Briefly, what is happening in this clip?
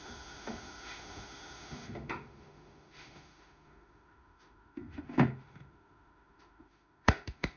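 Milk simmering in a steel pan with a steady hiss and a few light scrapes of a spatula.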